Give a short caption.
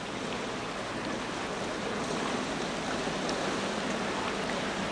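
A motorboat under way: a steady wash of water, with a faint low engine hum under it.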